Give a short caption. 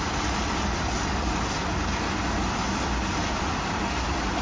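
Providence and Worcester freight train of loaded ethanol tank cars rolling past: a steady rumble of wheels on rail.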